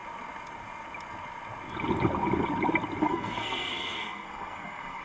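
Scuba diver's regulator underwater: a burst of exhaled bubbles rumbling and gurgling for about a second, about two seconds in, then a short hiss of the next breath, over a steady hum.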